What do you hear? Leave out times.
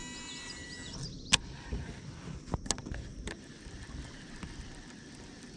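Sharp clicks from a baitcasting reel being handled.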